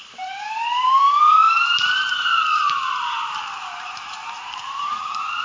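Emergency vehicle siren wailing in slow sweeps: it comes in shortly after the start, rises for about two seconds, falls for about two, and rises again. Two sharp clicks sound near the middle.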